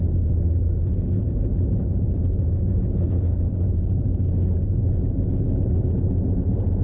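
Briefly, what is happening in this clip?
Steady low rumble of a car's engine and tyres on a snow-covered road, heard from inside the cabin.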